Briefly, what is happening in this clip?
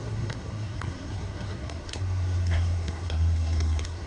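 Small knife clicking and scraping as it cuts short strokes into a wooden walking stick, scattered sharp ticks.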